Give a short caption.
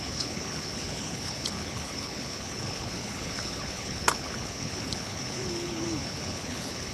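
Steady high-pitched chirring of insects, with a few short sharp clicks from chewing and from hands handling the meat.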